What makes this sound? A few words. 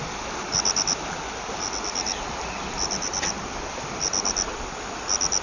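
insect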